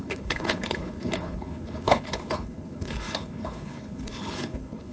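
Plastic e-bike charger case being handled and its cover lifted off the circuit board: scattered clicks and knocks with a few short rubbing scrapes, the sharpest knock about two seconds in.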